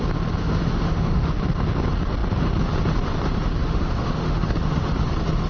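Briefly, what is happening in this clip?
Kawasaki Versys 650's parallel-twin engine running at a steady highway cruise, mixed with wind and road noise, as heard from on the bike.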